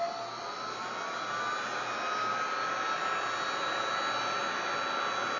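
Heat gun blowing hot air over encaustic wax: a steady rush of air with a faint motor whine that climbs a little in pitch and grows louder over the first couple of seconds as it spins up, then cuts off suddenly near the end.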